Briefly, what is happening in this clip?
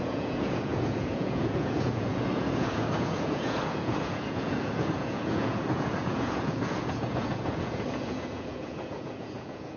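Intermodal freight train of trailer-carrying flatcars rolling past close by.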